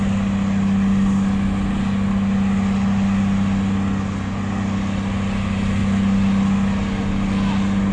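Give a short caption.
Heavy diesel engines of a lowboy truck and wheel loader running with a steady low drone.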